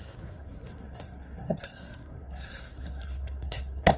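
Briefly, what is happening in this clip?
Egg salad being stirred and mashed with mayonnaise in a glass bowl: soft wet squelching, broken by irregular sharp clinks of the metal utensil against the glass.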